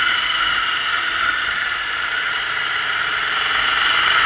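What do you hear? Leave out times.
Wind rushing over the microphone of a moving motorbike, with its engine running underneath, the engine note drifting up and down with speed.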